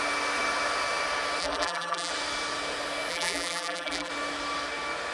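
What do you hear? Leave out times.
Spindle motors of a multi-spindle CNC oval mortising machine running with a steady whine.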